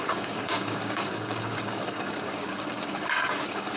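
Metal ladle knocking and scraping against an aluminium wok of simmering pork and greens stew: three sharp taps in the first second or so, then the steady hiss of the simmering stew, with one more knock a little past three seconds.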